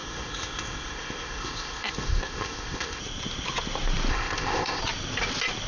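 Steady high-pitched trilling of night insects, with scattered sharp clicks and knocks that come more often in the second half.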